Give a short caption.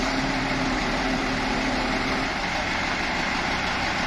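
Diesel engines of a farm tractor and a wheeled excavator running steadily near idle.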